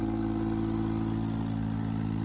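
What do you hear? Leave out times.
Diesel tractor engine running steadily.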